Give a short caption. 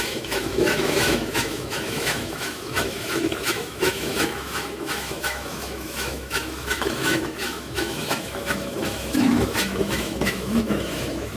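Hand-milking a water buffalo: rhythmic squirts of milk rasping into a steel pail.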